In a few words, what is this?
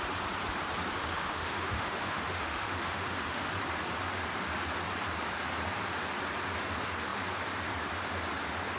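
creek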